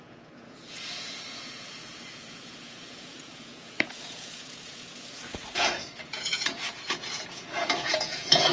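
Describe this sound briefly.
Pancake cooking in a small galley.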